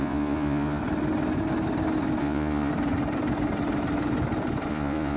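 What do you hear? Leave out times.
Diesel engines of a JCB 4DX backhoe loader and a Sonalika DI-47 RX tractor running steadily side by side while the backhoe digs and loads mud into the tractor's trailer.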